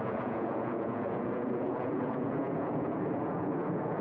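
Jet aircraft flying over in formation: a loud, steady jet-engine roar.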